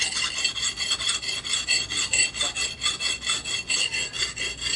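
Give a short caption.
An aerosol spray can hissing in several short bursts.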